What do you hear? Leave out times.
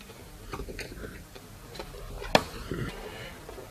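Pencil scratching quietly as it marks a paper strip along a steel rule.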